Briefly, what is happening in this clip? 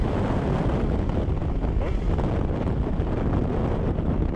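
Two-stroke Derbi moped engine with an 80cc Italkit cylinder, running flat out at a steady high pitch.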